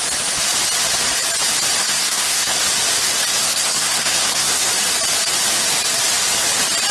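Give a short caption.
Hypertherm plasma cutter torch cutting through rusty steel plate with good air pressure and amperage settings.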